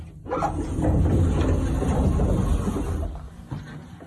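A sliding door rumbling and scraping along its track for about three seconds, then dying away.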